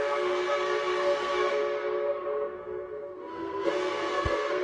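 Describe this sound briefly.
Shay #11, a Shay geared steam locomotive, blowing its steam whistle: two loud, long blasts, each a chord of several steady tones.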